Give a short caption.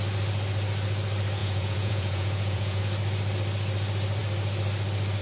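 Chicken breast fillets sizzling in oil in a grill pan, over a steady low hum.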